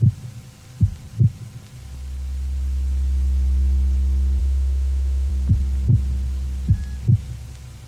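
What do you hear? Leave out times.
Mixtape intro: low double thumps like a heartbeat.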